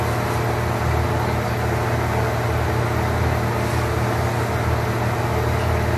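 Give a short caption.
A steady low machine hum with a constant hiss, unchanging throughout, like a fan or air conditioner running.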